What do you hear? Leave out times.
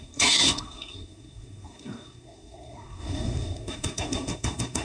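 A metal spoon scraping and tapping on a ceramic plate as fried rice is pressed into a mound.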